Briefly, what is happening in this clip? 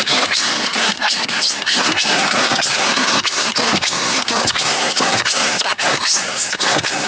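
Pocket knife blade sawing through 2-inch rigid extruded polystyrene foam insulation board: a continuous run of rapid, grating scraping strokes.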